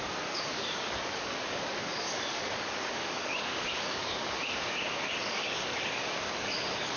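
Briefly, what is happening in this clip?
House sparrows chirping faintly: short high chirps come and go over a steady outdoor hiss.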